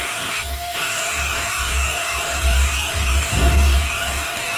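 Small CPAP blower running at full speed inside a sand-packed 3D-printed soundproofing enclosure: a steady whir of rushing air with a thin, constant whine.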